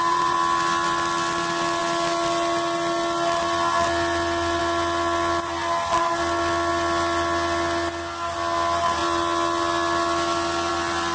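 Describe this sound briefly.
CNC milling machine's spindle and end mill cutting aluminium under flood coolant: a steady whine made of several fixed tones.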